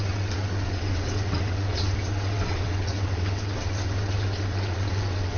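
Chicken pieces deep-frying in hot oil: a steady sizzle with scattered small pops, over a low steady hum.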